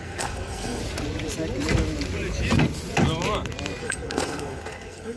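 Background chatter of people talking in a crowd, with a few sharp knocks and clicks about one and a half to two and a half seconds in.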